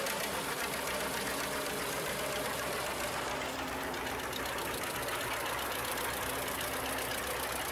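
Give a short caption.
Several vintage John Deere two-cylinder tractor engines idling together, a steady, loud, rapid pulsing beat.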